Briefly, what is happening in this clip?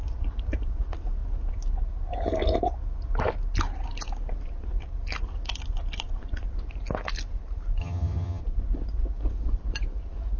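A person chewing and biting a soft baked pastry close to the microphone, with many short wet mouth clicks and smacks. A steady low hum runs underneath.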